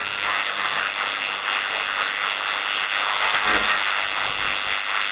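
Steady hiss of background noise, with a faint low thump about three and a half seconds in and a short sharp click near the end.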